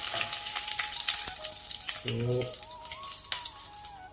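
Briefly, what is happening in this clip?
Curry leaves, dry red chillies and cloves sizzling in hot oil in a stainless steel pan while being stirred with a wooden spatula: the tempering stage of an Indian curry.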